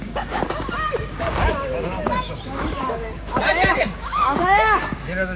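Excited voices of adults and children calling out during a snowball fight, with high-pitched calls about three and a half to four and a half seconds in, and a brief low thump about one and a half seconds in.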